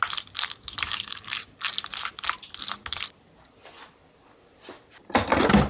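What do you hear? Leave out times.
Kitchen handling sounds.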